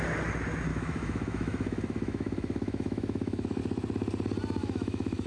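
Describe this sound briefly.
BMW G310RR's single-cylinder engine running steadily through a fitted aftermarket exhaust.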